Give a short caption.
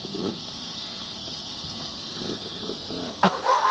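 Steady chorus of summer insects.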